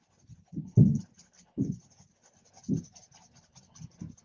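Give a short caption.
A paintbrush scratches and scrubs acrylic paint onto a canvas in quick, repeated strokes. Several dull, low thumps come in among the strokes.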